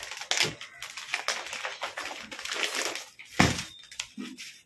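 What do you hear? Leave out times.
Clear plastic garment packet crinkling and rustling as it is handled, with a few sharp taps among the rustle.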